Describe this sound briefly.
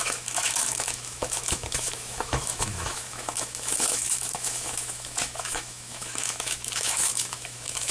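Foil-wrapped Panini Absolute basketball card packs crinkling and rustling as they are pulled out of their boxes and handled, with irregular short crackles, clicks and tearing sounds. A faint steady hum sits underneath.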